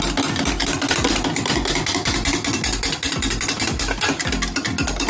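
Wire whisk beating yogurt in a stainless steel bowl: a fast, even clicking as the wires strike the side of the bowl, several times a second.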